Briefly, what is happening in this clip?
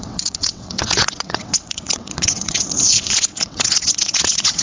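Plastic wrapping crackling and tearing as it is peeled off a small round cosmetic jar. A few light clicks of handling come first.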